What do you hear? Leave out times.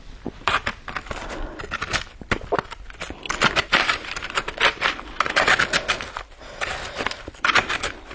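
A metal spoon scraping and crunching through a plastic tub of shaved ice, with a small plastic packet crinkling as it is handled over the tub.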